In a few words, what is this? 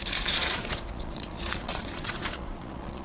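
card pack wrapper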